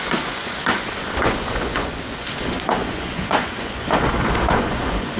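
A series of sharp knocks at a steady rhythm, about one every half second or so, with a short pause in the middle.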